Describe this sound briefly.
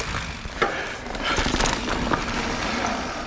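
Mountain bike riding over singletrack: tyres rolling over dirt and roots with frequent knocks and rattles.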